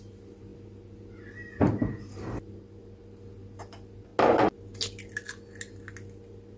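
An egg tapped sharply a few times against the rim of a ceramic mixing bowl, followed by small clicks and crackles as the shell is pulled apart. About one and a half seconds in there is an earlier knock and clatter from handling in the bowl, all over a faint steady hum.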